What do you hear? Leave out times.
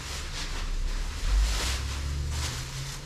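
Plastic bag rustling and crinkling in short bursts as packaging is handled.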